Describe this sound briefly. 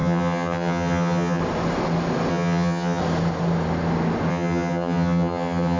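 ScotRail Class 170 Turbostar diesel multiple unit running along the platform at low speed, its underfloor diesel engines giving a steady low hum under the rolling noise of the carriages.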